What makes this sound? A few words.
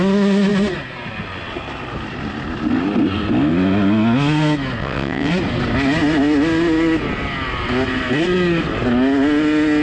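dirt bike engine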